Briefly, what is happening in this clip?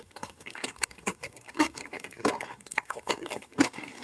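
Close-miked eating of spicy tteokbokki rice cakes.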